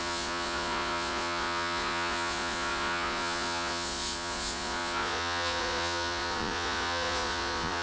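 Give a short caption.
Tornador air cleaning gun blasting compressed air into a fabric car floor mat, a loud steady hiss with a fast flutter.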